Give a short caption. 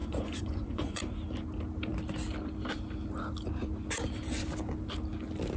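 Close-up eating sounds: chewing grilled meat and rice, with sharp clicks of plastic chopsticks against a plastic takeout tray.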